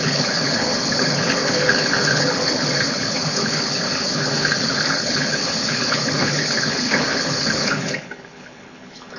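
Kitchen mixer tap running in its spray setting, many fine streams splashing into a stainless-steel sink with a steady hiss. The water sound stops abruptly about seven and a half seconds in.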